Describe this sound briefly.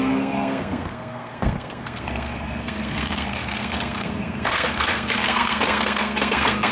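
Blue upright bagless vacuum cleaner running steadily on a hard laminate floor, with a constant motor hum.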